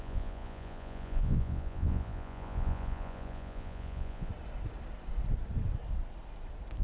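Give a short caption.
Wind buffeting the microphone in irregular low gusts.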